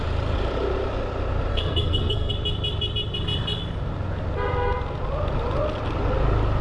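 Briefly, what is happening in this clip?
Motor scooter riding through city traffic: a steady engine and road rumble with wind on the microphone.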